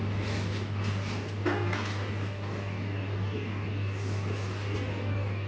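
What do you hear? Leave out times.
Electric commercial chicken griller running with its skewers turning: a steady low hum, with a few light clicks and knocks.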